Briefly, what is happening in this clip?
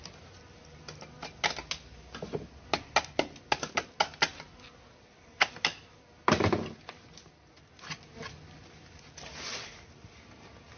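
Wooden stingless-bee hive box parts being handled and knocked.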